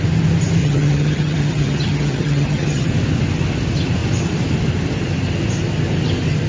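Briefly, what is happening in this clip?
Outdoor ambience.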